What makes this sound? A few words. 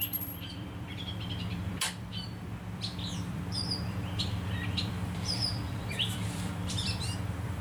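rifle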